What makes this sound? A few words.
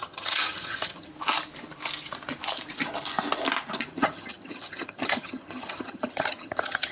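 plastic tub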